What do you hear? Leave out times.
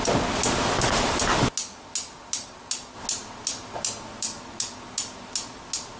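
Newton's cradle.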